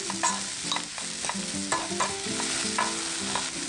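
Shiitake mushrooms and sliced onion sizzling in oil in a frying pan while being stir-fried. A spatula scrapes and knocks against the pan at irregular moments, about once or twice a second.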